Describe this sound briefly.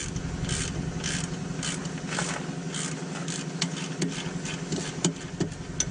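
Hand ratchet with a 15 mm socket clicking rapidly as it backs off the sway bar bushing bracket bolts, over a steady low hum.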